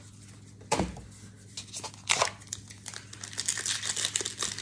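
Foil booster-pack wrappers crinkling and tearing as Pokémon trading-card packs are opened and the cards handled. A sharp rustle comes about a second in and another near two and a half seconds, then a run of smaller rustles.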